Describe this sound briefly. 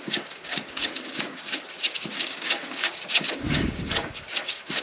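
Spin-on oil filter being unscrewed by a gloved hand, giving irregular clicks and scrapes as the canister turns against the engine block.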